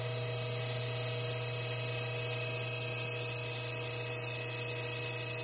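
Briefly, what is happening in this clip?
Electric transfer pump motor running with a steady hum, drawing waste vegetable oil through a sediment filter and a 10-micron filter.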